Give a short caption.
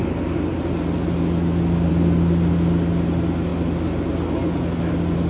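Cabin drone of a Bombardier Dash 8 Q400 turboprop in flight.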